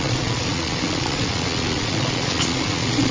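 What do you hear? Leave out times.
Samosas deep-frying in hot oil: a steady sizzle with a few faint pops.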